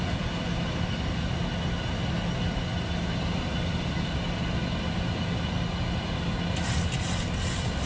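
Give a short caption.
Steady flight-deck noise of a Boeing 737-800 on approach.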